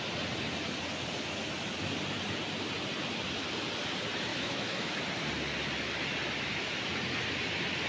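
Waterfall rushing: a steady hiss of falling water with no rhythm, a little louder and brighter near the end.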